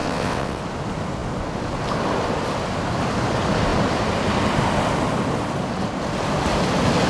Kostrena, Croatia, Sea Waves Massive - Sea Waves Massive
Moment in Relaxation
31 January 2014, ~11:00